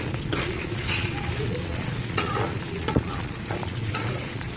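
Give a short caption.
Freshly added sliced onions frying in hot oil in a metal kadai, sizzling steadily while a metal spatula stirs them.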